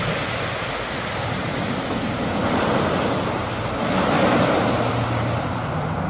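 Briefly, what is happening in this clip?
Sea waves breaking and washing onto the beach, a steady hiss that swells and fades with each wave.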